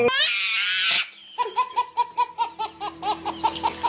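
A baby laughing hard: a long high squeal, then a run of quick belly laughs, about four a second.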